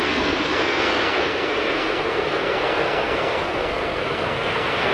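An Airbus A380's four Rolls-Royce Trent 970 turbofans on landing approach, passing low and close just before touchdown: steady, loud jet-engine noise. Its higher hiss dulls slightly near the end as the airliner moves away.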